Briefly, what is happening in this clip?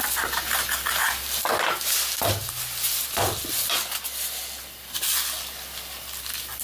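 Hands handling a twine-wrapped cylindrical firework shell and its fuse on a workbench: irregular knocks, clicks and paper rustling, over a low steady hum.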